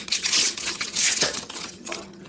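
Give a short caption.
Foil trading-card pack wrappers being torn open and crinkled by hand, in irregular bursts of crackling one after another. A faint steady hum runs underneath.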